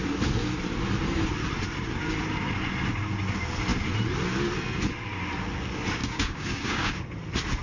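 In-car audio of a NASCAR Cup race car: the V8 engine running loud, its pitch sliding up and down as the car goes out of control, then several sharp bangs and scraping in the last few seconds as the car crashes. The sound cuts off abruptly near the end.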